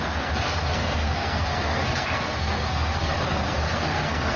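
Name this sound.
background noise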